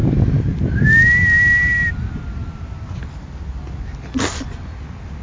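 A single whistle blast of about a second, rising briefly and then held steady: the signal for the penalty kick to be taken. A short rush of noise follows about four and a half seconds in.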